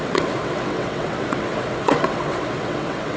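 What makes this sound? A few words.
tennis ball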